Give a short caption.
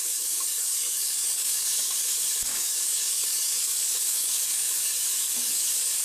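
Washed raw chicken pieces frying in hot oil in an aluminium pressure cooker: a loud, steady sizzle, with a light knock or two as pieces go in.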